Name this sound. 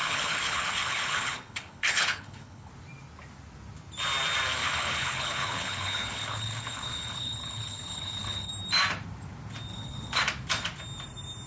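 cordless drill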